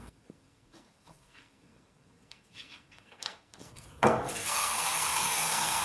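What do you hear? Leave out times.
Electrical tape being pressed and handled on a steel plate.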